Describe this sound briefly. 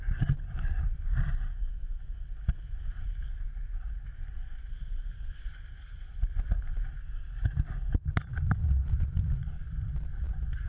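Wind buffeting the microphone of a GoPro Hero 3 on a snowkiter's pole while he rides on skis across snow.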